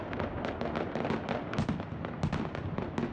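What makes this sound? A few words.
fireworks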